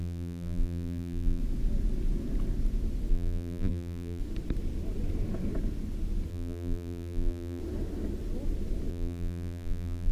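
Muffled low rumble of moving water, recorded underwater by a GoPro Hero 4 inside its sealed waterproof housing, with a few sharp clicks about three and four seconds in.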